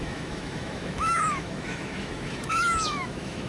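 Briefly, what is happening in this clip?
Young kitten meowing: a faint short meow.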